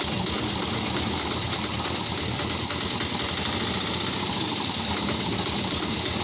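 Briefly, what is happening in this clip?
Hydraulic log-splitting machine running steadily, a continuous even drone.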